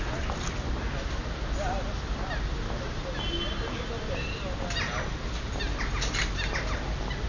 Jackdaws at the fish stall, Buitenhof.
Recorded as part of The Hague Sound City for State-X/Newforms 2010.